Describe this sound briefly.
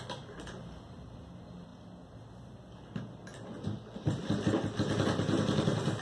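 Sewing machine stitching through cotton fabric in three runs.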